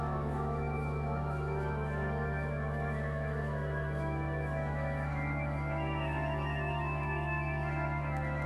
via Conservatorio, Church of Santa Maria della Passione, Milan, Italy - In cornu Epistolae organ, Santa Maria della Passione
The “In cornu Epistolae organ” played to announce the beginning of the mass at Santa Maria della Passione, in Milan. The organ's doors, painted by Daniele Crespi, are open. The church is still empty.